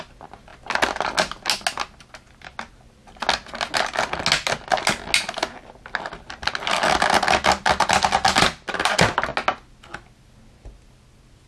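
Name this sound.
plastic packaging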